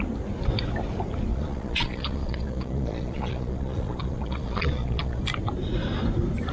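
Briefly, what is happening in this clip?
Handling noise from freeing a snagged fishing line from mangrove branches: scattered small clicks, scrapes and rustles.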